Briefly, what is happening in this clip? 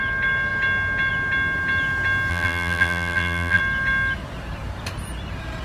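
Railroad grade-crossing warning bell ringing in rapid, even strokes.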